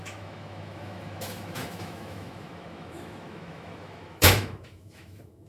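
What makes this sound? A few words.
oven door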